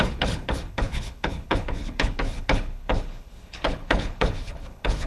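Chalk writing on a blackboard: a quick run of short strokes and taps, about four a second. It starts a moment in and stops just before the end.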